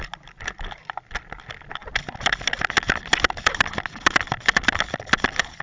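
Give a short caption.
Underwater recording from a towed trolling camera rig: a faint steady low hum.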